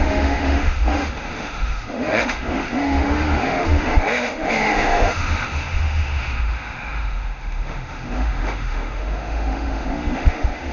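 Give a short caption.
KTM 300 two-stroke dirt bike engine revving up and down again and again as it is ridden hard, with clattering and knocks from the bike over rough ground.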